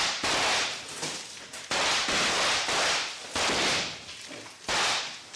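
Blank gunfire and pyrotechnic charges going off in a shootout scene: about half a dozen loud bangs at irregular intervals, each with a short fading tail.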